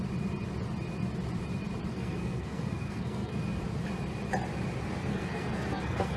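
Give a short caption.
Steady low rumble of street traffic.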